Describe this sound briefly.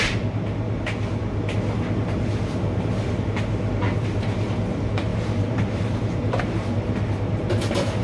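Steady low hum of kitchen equipment.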